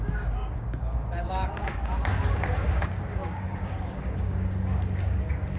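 Outdoor football-match sound: players and onlookers shouting and calling across the pitch, too far off for words to be made out, with a few sharp knocks about two to two and a half seconds in, the loudest moment.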